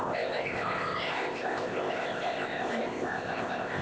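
A crowd of boxing spectators talking and calling out over one another: a steady babble of many voices.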